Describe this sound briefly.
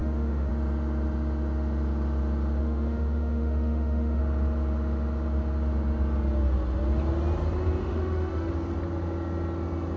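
Cat 306 mini excavator's diesel engine running under hydraulic load, heard from inside the cab as the boom and bucket are worked.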